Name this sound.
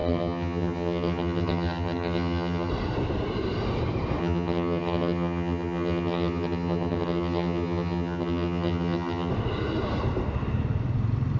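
crossing alarm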